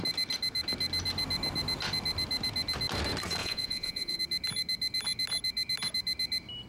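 Home security alarm keypad beeping rapidly in a steady high tone, about eight beeps a second, with a heavy thump about two and a half seconds in. Four keypad button presses follow, each with its own short beep. The rapid beeping then stops, a single brief tone sounds and a sharp click ends it, as when the alarm's entry delay is disarmed with a code.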